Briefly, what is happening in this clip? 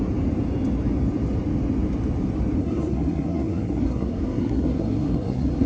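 Steady cabin roar of an Airbus A321neo on final approach, heard inside the cabin at a window seat over the wing: airflow and its CFM LEAP-1A turbofan engines, with a steady low hum running underneath.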